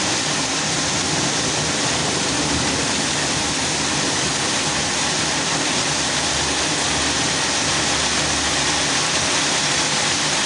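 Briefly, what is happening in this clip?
Heavy hail falling steadily, a dense, even hiss of stones striking roofs and ground.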